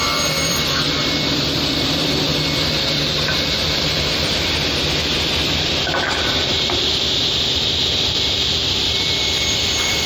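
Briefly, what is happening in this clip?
SCM L'Invincible SI15F sliding-table saw running steadily and cutting short pieces of wood.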